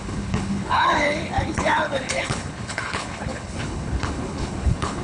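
Basketball bouncing on a hard outdoor court: a string of sharp thuds at uneven intervals, roughly one every half second to a second.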